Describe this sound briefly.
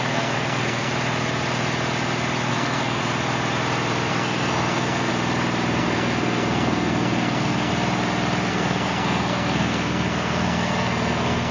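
Richpeace twelve-head flat embroidery machine running at a steady pace, its needle heads stitching in unison: a continuous, even mechanical hum and clatter. The machine is in a test run before shipment.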